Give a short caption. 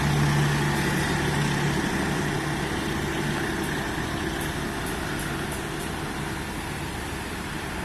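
Passenger train coaches rolling past on steel rails and moving away.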